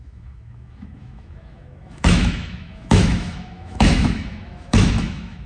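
A medicine ball thrown from the hip hits a wall four times, a sharp thud about every second that rings off briefly in the room. The first thud comes about halfway through; before it there is only a faint low hum.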